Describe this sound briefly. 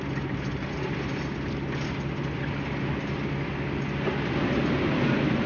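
Cabin noise of a motorhome driving on a wet road.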